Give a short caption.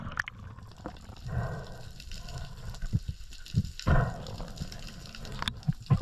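Underwater water noise on a camera mounted to a speargun.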